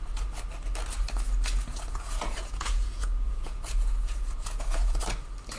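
A tarot deck being shuffled and handled: a run of irregular light card snaps and rustles.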